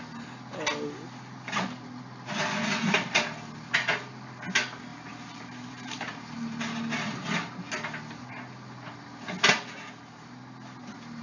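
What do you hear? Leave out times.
Volvo EC25 mini excavator's diesel engine running under hydraulic load, with repeated sharp knocks and several longer scraping stretches as its steel bucket strikes and drags against a large lump of concrete and rubble.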